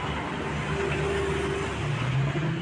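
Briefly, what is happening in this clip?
Cars driving past one after another, engines revving and rising in pitch as they accelerate through the gears.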